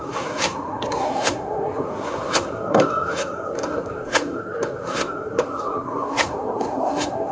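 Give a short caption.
A plastic spreader scrapes and clicks against the car's bodywork as body filler is worked onto the wing-to-sill joint, in irregular sharp clicks.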